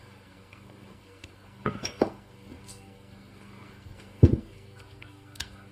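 Small metal carburetor parts from a Yamaha Banshee clinking and knocking as a throttle slide, spring and cap are handled and fitted into the carburetor body. There are a few light clinks about two seconds in and a single louder knock about four and a half seconds in, over a faint steady hum.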